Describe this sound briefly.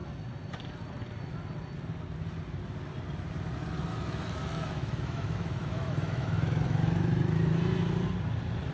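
A flock of geese honking in flight, many birds calling over one another.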